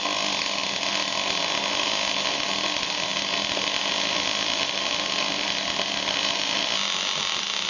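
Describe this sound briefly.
Plasma cutter hissing as it cuts steel plate.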